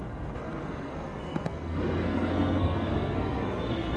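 Flooded-street ambience: a steady wash of noise, with a motor vehicle's engine hum growing louder about two seconds in.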